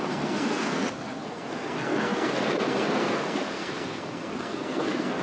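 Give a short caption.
Small waves breaking and washing onto a beach.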